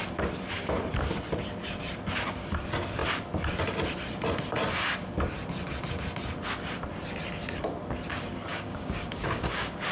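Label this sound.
tap, leather burnishing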